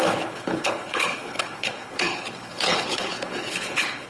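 Thin zinc-painted steel plate being bent back and forth by hand, giving a string of irregular sharp metallic clicks as the sheet flexes.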